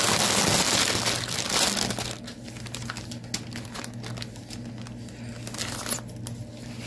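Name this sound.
plastic bag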